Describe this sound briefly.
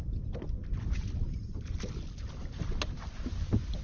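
Wind rumbling on the microphone and choppy water lapping against a bass boat's hull, with scattered light knocks and clicks.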